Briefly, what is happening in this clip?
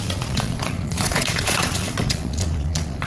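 Salt being poured from a plastic bag into a measuring jug.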